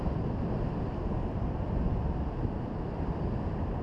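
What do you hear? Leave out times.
Airflow buffeting the microphone of a camera carried by a paraglider in flight: steady wind noise, heaviest in the low range.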